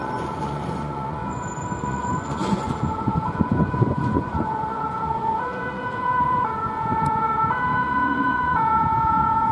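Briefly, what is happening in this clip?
French fire brigade rescue ambulance's two-tone siren alternating between its two notes, getting louder as the vehicle approaches and passes.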